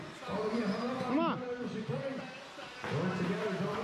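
Indistinct men's voices talking in a large, echoing indoor hall, with one brief sound that rises then falls in pitch about one and a half seconds in.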